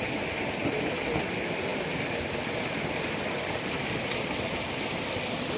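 Steady rushing of flowing stream water from a spring, even and unbroken.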